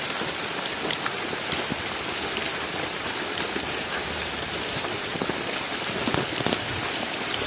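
Steady patter of water drops falling on forest leaves: a dense hiss with scattered sharper ticks from single drops.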